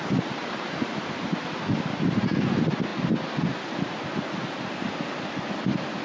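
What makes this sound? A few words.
wind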